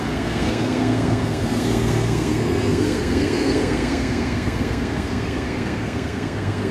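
Steady rumble of traffic and engines, with a low hum that swells slightly a second or two in.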